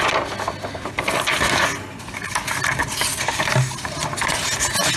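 Paper notebook pages being turned and handled: a string of short, crisp rustles and crackles.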